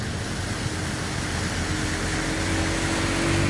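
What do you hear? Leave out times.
Cars and motorbikes driving past through shallow floodwater across the road: engines running, their pitch rising and falling as they pass, with the hiss and splash of tyres in the water.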